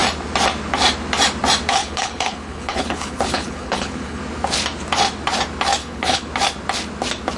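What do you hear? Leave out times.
Kitchen knife scraping along pufferfish skin to shave off its spiny 'shark-skin' layer.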